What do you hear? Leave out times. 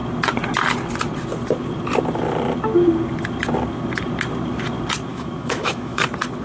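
Sharp little plastic clicks and handling noises as a Rapoo M100 wireless mouse is turned over and an AA battery is fitted into its battery compartment.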